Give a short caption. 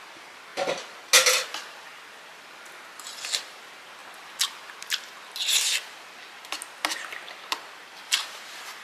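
Irregular clinks, scrapes and soft squishes of a meal of rice and egg curry being mixed and scooped from a plate.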